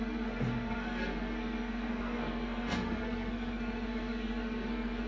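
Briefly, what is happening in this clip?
Mori Seiki TL-40 CNC lathe running with a steady mechanical hum holding one constant tone.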